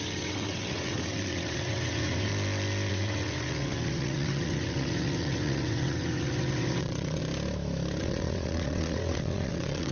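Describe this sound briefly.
Motorcycle engine running steadily under load while carrying riders, with a steady hum.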